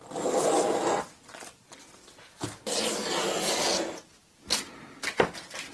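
Utility knife blade scraping through masking tape along the edge of teak boards in two drawn strokes of about a second each, followed by a few short clicks and taps as the cut-off tape is handled.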